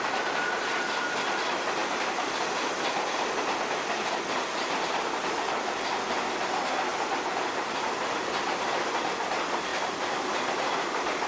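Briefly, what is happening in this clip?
MTA R62A subway trains running on elevated steel track: steady wheel-and-rail noise with clickety-clack over the rail joints.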